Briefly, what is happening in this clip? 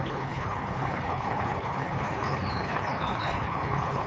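Outdoor ambience: a steady low hum and a soft noise bed.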